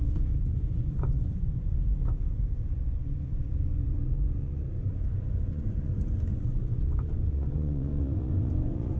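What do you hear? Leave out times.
Renault Megane RS turbocharged four-cylinder through an Akrapovič exhaust, on the move. It starts as a low rumble.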